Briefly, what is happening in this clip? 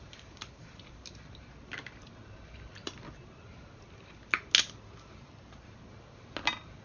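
Snow crab leg shells cracking and snapping as they are eaten, in sharp, scattered cracks.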